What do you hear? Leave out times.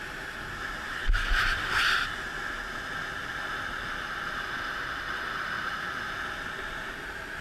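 River rapids and a small waterfall rushing steadily.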